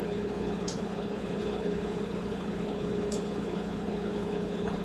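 Steady low hum with a second, higher tone above it and a light hiss, like a small motor or appliance running in a room. Three faint, very short high ticks break it, about a second in, past three seconds and near the end.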